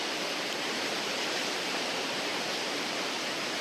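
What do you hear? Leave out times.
Steady rush of whitewater from a river's standing wave and rapid.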